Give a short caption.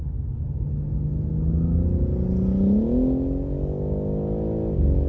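BMW M3 Competition's twin-turbo inline-six driven hard on track.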